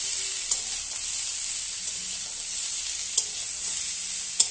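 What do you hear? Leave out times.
Potato and cauliflower pieces with green peas sizzling steadily in hot oil in a steel kadai. A metal spatula stirs and scrapes them, giving a few sharp clicks as it knocks the pan.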